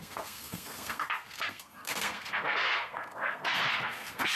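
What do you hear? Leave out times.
Irregular rubbing and scraping bursts as a solder-paste stencil is wiped clean of leftover paste, with a few sharp clicks of handling.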